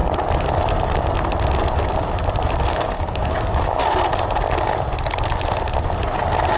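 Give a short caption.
Mountain bike descending a rough gravel and rocky trail: the bike rattles and the tyres crunch over loose stones, with wind buffeting the microphone.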